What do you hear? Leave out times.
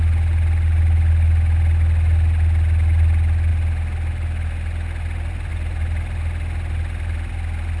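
Eurocopter EC120B helicopter heard from on board in flight.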